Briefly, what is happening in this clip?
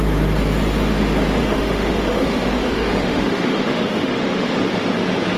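Boeing 777-300ER's GE90 jet engines idling: a steady, even hiss.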